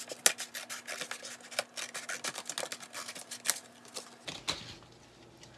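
Scissors cutting through a paper plate: a run of quick, irregular snips and crackles of the paper that stops about four and a half seconds in.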